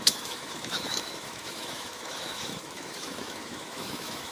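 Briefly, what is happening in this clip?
Steady rumble of wind on the microphone and bicycle tyres rolling along a paved path while riding.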